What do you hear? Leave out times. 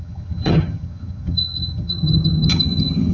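Zucchini sizzling in a frying pan with a steady hiss.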